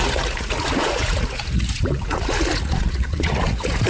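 A freshly netted muskie thrashing in a landing net at the side of the boat, splashing water in irregular bursts.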